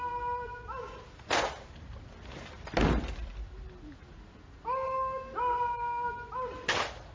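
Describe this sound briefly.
Ceremonial cannon salute.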